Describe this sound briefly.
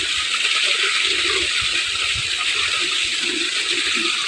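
Spring water gushing from a pipe outlet and pouring onto a person sitting beneath it, splashing onto the ground in a steady rush.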